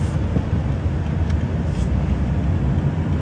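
Steady low road rumble inside the cabin of a moving Lexus sedan, with a few faint clicks.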